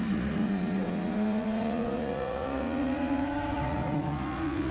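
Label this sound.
motorcycle engine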